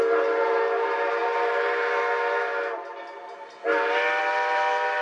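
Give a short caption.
Steam whistle of Durango & Silverton K-37 locomotive 493 blowing the grade-crossing signal: long, long, short, long.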